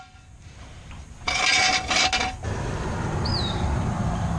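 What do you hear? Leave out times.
Steel jack stand being handled under the car.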